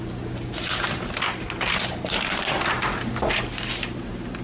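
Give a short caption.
Newspaper coupon inserts being leafed through.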